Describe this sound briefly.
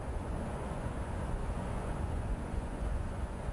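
Wind rushing over the camera microphone in flight on a tandem paraglider.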